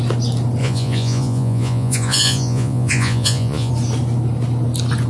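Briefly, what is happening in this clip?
Metal spoon and fork clinking and scraping on a plate during eating, in scattered sharp clicks.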